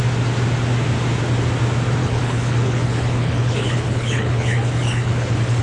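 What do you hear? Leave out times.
Steady ambience of breaking ocean surf under a constant low hum.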